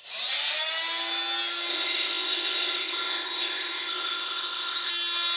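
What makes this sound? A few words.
power tool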